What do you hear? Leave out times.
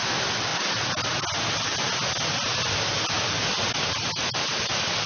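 Steady rushing of Munising Falls.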